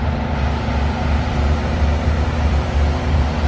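Engine running steadily, a low throbbing hum with a constant pitch.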